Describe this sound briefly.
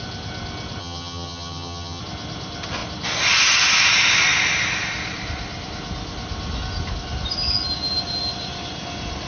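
Kotoden electric train at a station, with a steady low rumble.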